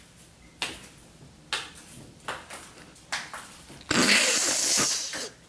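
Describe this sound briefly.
A cat playing with a wand toy on a hard floor: scattered short scuffs and swishes.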